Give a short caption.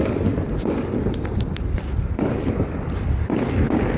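Aerial fireworks going off: a steady run of sharp bangs from bursting shells, with long stretches of dense crackling from crackling stars in between.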